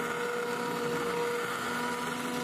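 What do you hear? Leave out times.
Electric stick blender running in a steel pot of lentil soup, pureeing it smooth.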